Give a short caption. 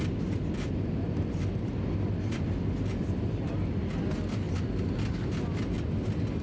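Steady, loud airliner cabin noise inside an Airbus A320 on final approach: deep rumble of the engines and rushing airflow, with faint rattles.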